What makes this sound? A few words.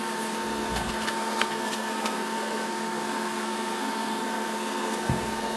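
hum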